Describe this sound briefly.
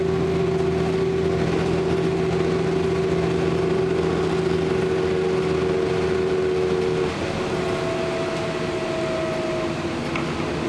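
Steady running noise heard from inside a moving road vehicle: a drive whine over road and tyre noise.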